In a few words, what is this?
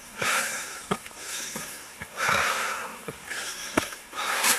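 breathing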